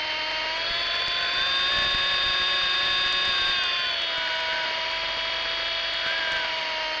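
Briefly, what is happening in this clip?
MJX F45 radio-controlled helicopter's electric motor and gears whining steadily, heard close up from on board.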